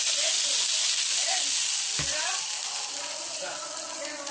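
Potato and soybean curry sizzling in a hot metal pan, with a steady hiss that dies down as the water just added to the fried masala heats. A metal ladle stirs the gravy, and there is a soft low bump about halfway.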